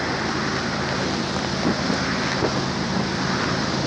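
Distant Union Pacific diesel locomotives working upgrade at the head of a stack train, a steady low drone, mixed with wind noise on the microphone.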